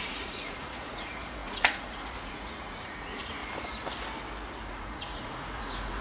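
Cats eating from a plastic food tub: faint chewing clicks over a quiet hiss, with one sharp click a little under two seconds in.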